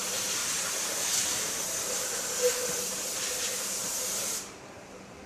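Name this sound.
compressed air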